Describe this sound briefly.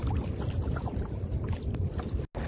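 Paddling a kayak through calm backwater: small irregular splashes and drips from the paddle, over a steady low rumble of wind on the microphone.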